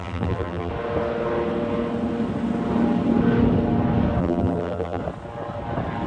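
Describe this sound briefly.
De Havilland DHC-2 Beaver floatplane's Pratt & Whitney nine-cylinder radial engine and propeller at full takeoff power, a loud steady roar with a strong pitched drone.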